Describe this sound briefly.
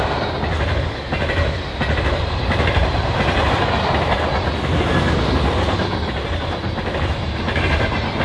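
Covered hopper cars of a long grain train rolling past at speed: a steady rumble with a fast, even clickety-clack of wheels over the rail joints.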